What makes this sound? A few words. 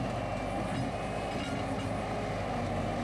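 skid steer engine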